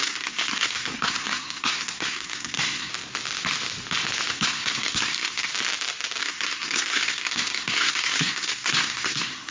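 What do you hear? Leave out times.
World Class Fireworks Motor Mouth, a 96-shot 200-gram fireworks cake, firing shot after shot in rapid succession over a dense, continuous crackle.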